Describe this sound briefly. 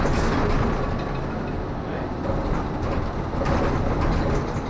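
Cabin noise of a trolley-style tour bus under way.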